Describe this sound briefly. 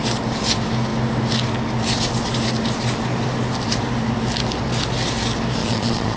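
Thin disposable plastic gloves crinkling and rustling with small irregular clicks as hands press and shape a starch-dusted ball of sticky rice dough around red bean paste, over a steady low hum.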